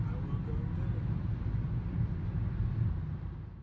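Low, loud road and engine rumble inside a car cabin at highway speed, fading out at the very end.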